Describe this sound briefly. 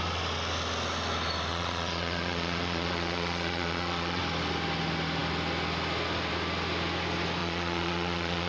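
Massey Ferguson 385 tractor's four-cylinder diesel engine running steadily under load while pulling a heavily loaded sugarcane trailer.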